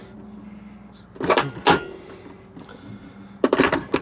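AA batteries being pressed into a plastic toy's battery compartment: two sharp clicks about one and a half seconds in, then a quick run of clicks and rattles near the end as the cells seat against the springs.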